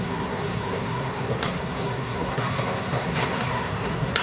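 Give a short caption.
Metal spoon scraping and knocking against the inside of a metal frying pan as thick rogan josh curry sauce is stirred and the spices are wiped down from the pan's sides.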